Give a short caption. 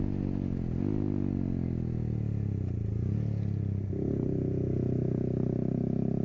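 Yamaha R15M's single-cylinder engine through an SC Project aftermarket exhaust, ridden hard: the engine note climbs and falls again and again, broken by short sudden dips at the gear changes.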